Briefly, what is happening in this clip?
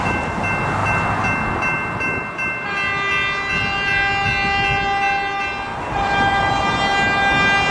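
Train horn sounding long blasts, with short breaks between them, as the slow caboose-first train nears a road crossing, over the low running of its diesel locomotive.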